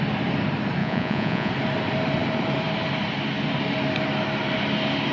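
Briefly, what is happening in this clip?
Aircraft engines passing close by.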